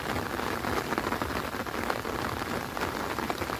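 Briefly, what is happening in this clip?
Steady rain falling on vegetation, fields and a wet road.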